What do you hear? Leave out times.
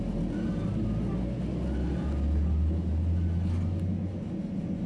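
ZiU-682 trolleybus running, a steady low rumble of motor and road noise.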